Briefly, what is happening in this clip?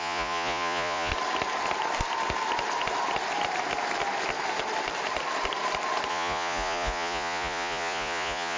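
Theatre audience applauding a choir, with dense, fast clapping.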